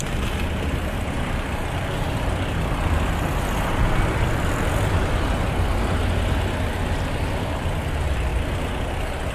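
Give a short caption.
Steady road-traffic rumble with hiss, heard from a moving bicycle, with heavy low rumble throughout.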